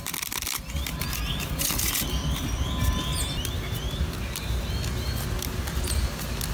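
A deck of playing cards riffle-shuffled, a quick run of rapid fluttering clicks lasting under a second, then a second shorter riffle. After that come scattered soft clicks of cards being dealt onto a concrete bench, over a low steady background rumble.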